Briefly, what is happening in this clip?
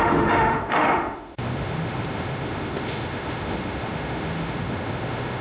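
A few sharp wooden knocks and clicks as small carved parts are pressed into place.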